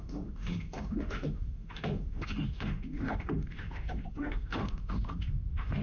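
Sea water lapping and sloshing against the hull of a small fishing boat in irregular splashes, with no engine running.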